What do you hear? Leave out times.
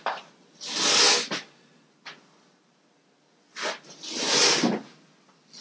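Cloth wiped along a sanded wooden kayak hull.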